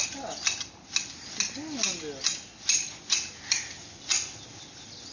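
Manual hedge shears snipping leafy shrub twigs: a steady run of crisp clicks, about two a second, stopping about four seconds in.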